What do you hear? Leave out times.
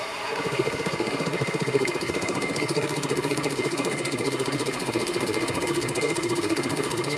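Small milling machine running.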